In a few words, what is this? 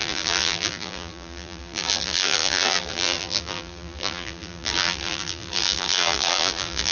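card pack wrapper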